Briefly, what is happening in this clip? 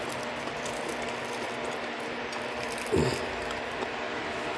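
Close-up chewing of crispy deep-fried trout: a steady run of small crunches and crackles.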